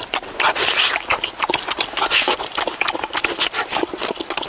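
Close-miked eating noises: wet mouth smacking and chewing, a rapid irregular run of sharp clicks, with a few short noisy sucking breaths.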